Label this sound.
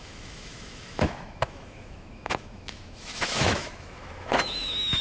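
explosion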